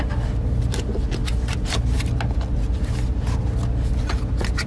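Cardboard product box being handled and its lid flaps opened: irregular taps, scrapes and rustles over a steady low hum.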